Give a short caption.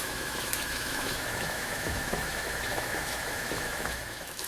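A thick seaweed-and-oyster soup (maesaengi gulguk) at a rolling boil in an aluminium pan.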